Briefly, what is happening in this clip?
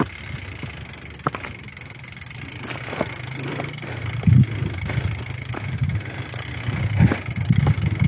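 Mountain bike moving along a rough dirt trail: a steady low rumble with many scattered small clicks and rattles.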